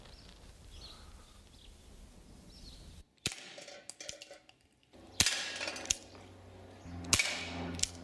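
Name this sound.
air pistol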